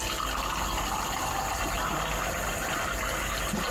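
Water running from the tap of a Nazava gravity water filter into a small cup, a steady trickle as the cup fills.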